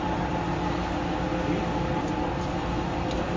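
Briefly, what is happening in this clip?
A steady machine drone holding several fixed tones.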